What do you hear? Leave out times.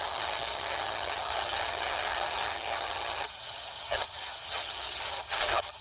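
Steady hiss of static from a Uniden PRO401HH handheld CB radio's speaker, received with the squelch open while the radio is switched through channels.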